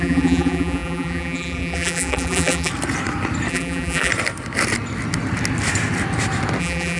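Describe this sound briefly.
A cardboard parcel's shipping label and tape being slit and scraped with a small pointed tool: scattered scratching and a few sharp clicks.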